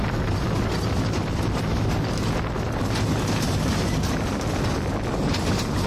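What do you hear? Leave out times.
John Deere 5045D tractor's three-cylinder diesel engine running steadily at road speed, with road and rushing-air noise and the towed trailer rattling along behind.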